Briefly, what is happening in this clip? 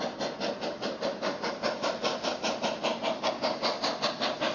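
Steam locomotive working hard under power as it hauls a passenger train, its chimney exhaust beating in a quick, even rhythm with a hiss of steam. It grows steadily louder as it approaches.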